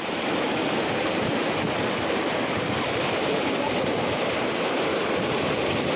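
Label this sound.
ocean waves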